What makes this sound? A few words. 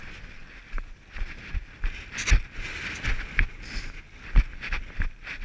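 footsteps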